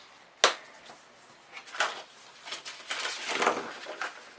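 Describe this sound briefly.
White cardstock rustling and swishing as it is folded along its score lines and the creases are rubbed flat with a bone folder.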